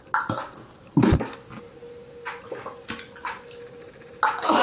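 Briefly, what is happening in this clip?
A person sipping coffee from a mug with small slurps and mouth sounds, broken by coughing and gagging at its disgusting taste.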